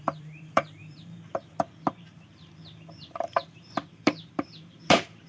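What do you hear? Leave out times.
Heavy golok blade chopping and paring a small block of wood on a wooden stool.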